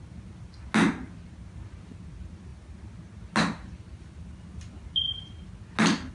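Three sharp cracks of golf irons striking balls off driving-range hitting mats, about two and a half seconds apart; the first is the loudest. A faint short high ping comes between the second and third.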